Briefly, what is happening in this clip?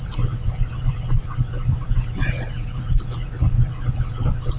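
Computer mouse buttons clicking.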